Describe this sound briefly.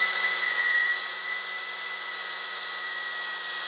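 Cordless drill motor whining steadily at speed while drilling an oil hole through a Ford Model T fourth main bearing cap.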